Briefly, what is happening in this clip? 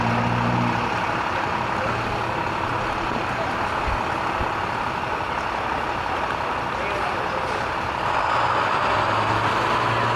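Outdoor city background noise: a steady hum of road traffic.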